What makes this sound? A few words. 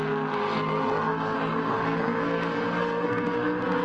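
motorboat engine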